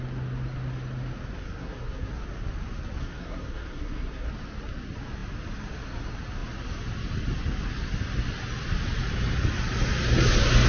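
Road traffic on a wet city street: a steady low engine hum, then a vehicle passes close near the end, its tyre hiss on the wet road swelling to the loudest point and dropping off quickly.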